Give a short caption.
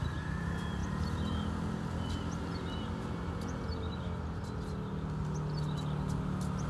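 Road traffic.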